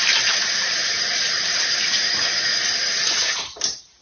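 Bathroom sink tap running steadily, shut off near the end.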